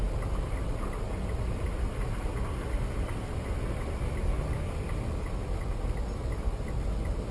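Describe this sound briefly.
Steady low rumble of a stopped car's engine idling, heard from inside the car.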